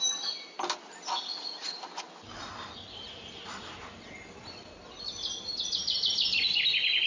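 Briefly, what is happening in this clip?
Small birds chirping repeatedly.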